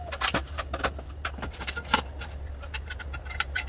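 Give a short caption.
Scattered clicks and knocks as a roof side rail is handled and set down on a minivan's roof.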